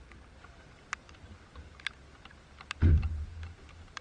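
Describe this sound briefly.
Light, irregular ticks of rain dripping and tapping close by.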